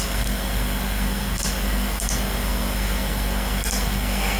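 Computer mouse button clicking about four times, some as quick press-and-release pairs, over a steady low hum.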